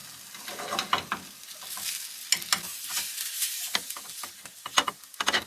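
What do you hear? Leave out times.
Chopsticks clicking and scraping against a rectangular tamagoyaki pan as beaten egg is stirred and spread in it, over a light sizzle of the egg setting in the hot pan. The clicks come irregularly, a few at a time.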